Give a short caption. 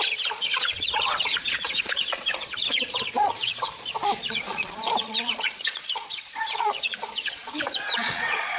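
Domestic chickens clucking, many short calls overlapping without a break.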